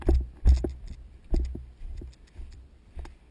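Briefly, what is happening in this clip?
Footsteps and gear knocks of a player on the move.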